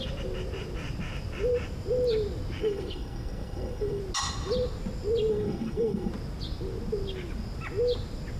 Soundscapes > Nature
burdocia dawn 2
Soundscape of dawn in the countryside. You can hear: turtledoves, pheasants, magpies, hooded crows, sparrows and several other unidentified birds. In the background, there is the chirping of crickets and the sound of cars in the distance or passing on a gravel road near the house. Noteworthy points #4:00 a pheasant flutters away, perhaps frightened by something #5:41 sparrow #9:00 magpie and its calls #19:24 green woodpecker Recording made with a Zoom H1n recorder with windscreen positioned on the windowsill of a first-floor window in a country house, pointing towards the lawn in front of the house. Approximate time: 2:30 a.m.
ambience, birds, dawn, field-recording, freesound20, italy, nature, outdoor, summer